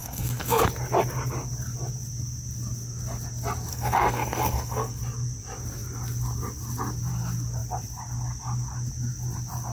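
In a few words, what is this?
dog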